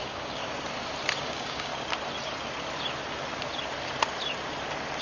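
Distant light-aircraft engine, the taxiing Piper L-21B's, running as a faint steady low drone under outdoor noise. A small bird chirps repeatedly over it, and two sharp clicks stand out, about one and four seconds in.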